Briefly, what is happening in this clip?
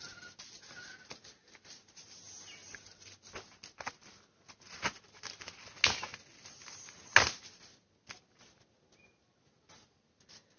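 Goats scuffling and shoving on ground strewn with dry leaves and debris: irregular rustling and scattered sharp knocks.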